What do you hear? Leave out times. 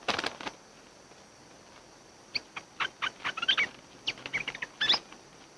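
Streak-eared bulbuls at a trap cage.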